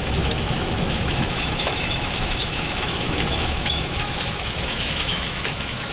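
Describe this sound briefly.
Hail and rain pelting down, a dense steady hiss peppered with many sharp ticks of hailstones striking, over a low rumble.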